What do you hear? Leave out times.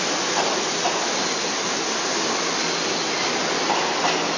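R68A subway train pulling out and running past on the far track: a steady rumble with wheels clattering over rail joints.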